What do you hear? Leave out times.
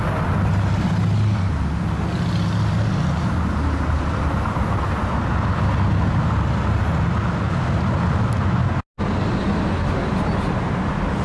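Tri-Rail commuter train approaching a station platform.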